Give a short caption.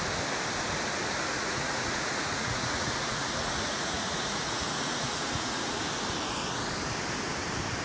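River water pouring steadily over a low weir and churning in the pool below, a continuous even rushing.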